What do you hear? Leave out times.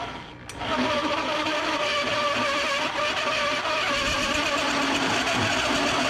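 Power drill driving a hole saw into an aluminium sheet, its motor running with a steady whine over the cutting noise.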